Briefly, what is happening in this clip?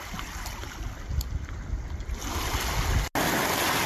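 Wind buffeting the microphone as sea water washes against the shore.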